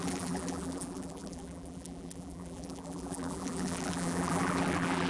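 The long rolling echo of a .50 BMG rifle shot from a Serbu RN50 dies away over the first couple of seconds. Then a rushing noise swells steadily louder and cuts off abruptly at the end.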